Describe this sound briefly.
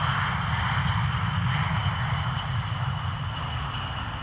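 B-52H bomber's eight TF33 turbofan engines at takeoff power as it rolls down the runway and climbs out.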